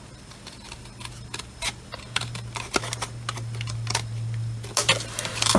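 Scissors snipping through cardstock in small, irregular clicks, with a sharper click about five seconds in and a short flurry near the end.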